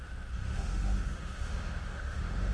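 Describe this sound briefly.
An off-road 4x4's engine revving hard.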